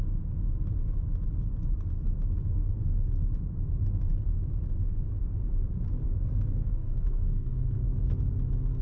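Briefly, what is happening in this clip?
1994 Lexus ES300 being driven, its V6 engine and tyres giving a steady low rumble.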